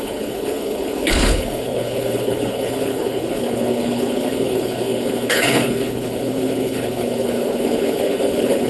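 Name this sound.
garage door opener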